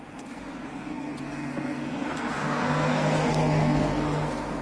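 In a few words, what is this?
car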